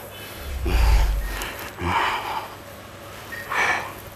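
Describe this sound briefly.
A man breathing hard through a set of incline dumbbell presses.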